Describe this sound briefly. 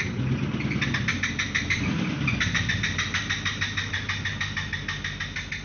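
Ford 6.4 L Powerstroke V8 turbodiesel of a 2009 F-250 Super Duty running at low speed as the truck creeps along, with a rapid, even ticking over the engine note. The owner blames the ticking on a misfire; it sounds almost like an exhaust leak.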